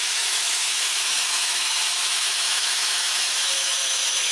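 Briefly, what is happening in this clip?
Angle grinder with a thin cut-off wheel cutting into a steel suspension control arm. The grinding is continuous.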